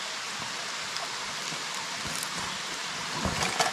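Steady rushing hiss of a shallow rocky creek running. Near the end come a few short rustles and clicks of a backpack and gear being handled.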